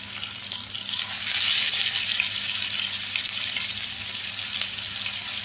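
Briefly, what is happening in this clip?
Marinated fish pieces sizzling in hot coconut oil as they are laid into the pan.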